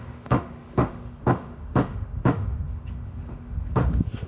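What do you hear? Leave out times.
Fillet knife clicking and scraping against a small fish's skin and bones as its meat is cut away by hand: a run of irregular short ticks.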